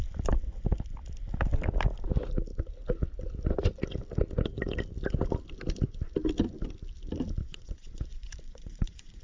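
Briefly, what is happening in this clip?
Water gurgling and sloshing around an underwater camera, with many irregular clicks and knocks.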